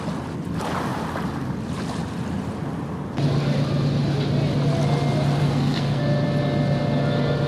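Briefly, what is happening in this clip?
Wind and harbour ambience.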